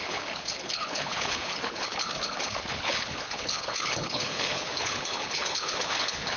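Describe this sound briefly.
Indistinct voices over a steady rush of wind and water noise, with scattered clicks and knocks.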